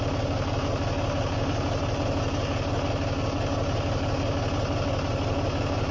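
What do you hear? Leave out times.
John Deere tractor's diesel engine idling steadily, with an even, fast pulsing beat.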